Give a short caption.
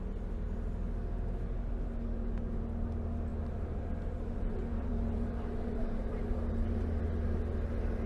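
Road traffic.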